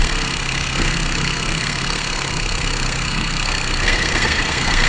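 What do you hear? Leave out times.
Kawasaki KLR dual-sport motorcycle running on the move over a rough gravel road, with tyre and gravel noise and rattling.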